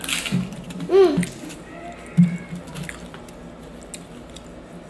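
Hard-shell taco crunching as it is bitten and chewed, with small crackles throughout. A short hummed voice sound comes about a second in, and a sharp knock, the loudest sound, comes about halfway through.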